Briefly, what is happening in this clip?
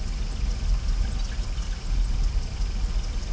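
Steady rushing outdoor background noise picked up by a nest-cam microphone, heavy in low rumble with a fainter hiss above, unchanging throughout. No calls from the bald eagle.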